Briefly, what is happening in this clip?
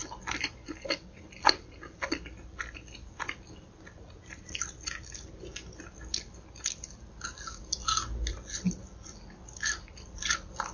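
Close-up eating sounds: crisp fried food bitten and chewed.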